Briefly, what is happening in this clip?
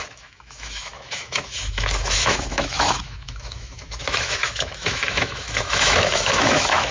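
Sheets of paper being handled and stacked, rustling and crinkling in irregular bursts.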